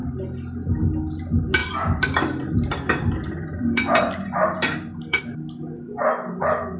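Metal fork and spoon clinking and scraping on a ceramic plate, a quick run of sharp clinks in the middle, followed by a few short, duller sounds near the end.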